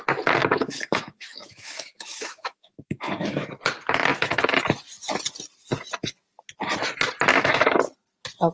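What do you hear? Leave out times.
Red cardstock being folded by hand along its score lines, rustling and crackling in irregular bursts.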